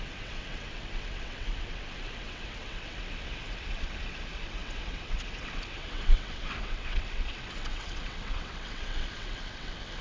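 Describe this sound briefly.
Fast shallow river rushing over stones, a steady hiss of running water. Low rumbling bumps sit under it for the first two-thirds.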